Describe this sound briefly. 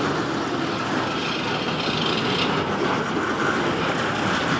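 Loaded coal hopper cars rolling slowly past, steel wheels clicking over the rail joints.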